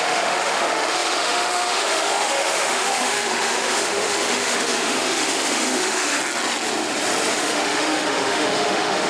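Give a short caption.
A field of IMCA Stock Cars racing on a dirt oval, their V8 engines running hard, several at once, with overlapping engine notes that shift in pitch as the cars accelerate through the turns and pass.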